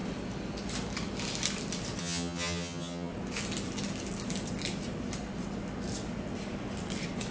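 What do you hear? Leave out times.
Gloved hands packing chocolates into a cardboard gift box's tray: scattered light clicks, taps and rustles.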